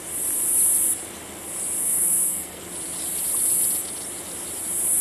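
Insects buzzing in a high-pitched chorus that swells and fades in regular pulses, each about a second long and coming roughly every one and a half seconds.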